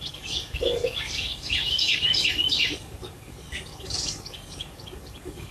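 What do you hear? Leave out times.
A songbird singing.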